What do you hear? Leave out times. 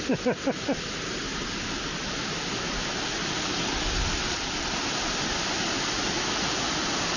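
Steady rushing of a waterfall on Bentley Brook, water pouring over rock into a pool below.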